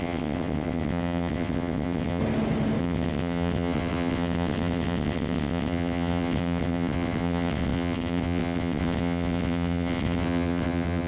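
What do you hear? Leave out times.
Scania bus's engine and radiator cooling fan running, heard from inside the saloon while the bus is under way.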